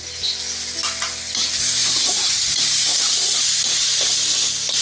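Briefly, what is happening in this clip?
Minced quail sizzling in a wok while a metal spatula scrapes and clacks against the pan in quick strokes.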